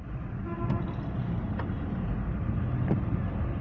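Low, steady rumble of car engine and traffic heard from inside a car's cabin in slow-moving traffic, with three faint clicks.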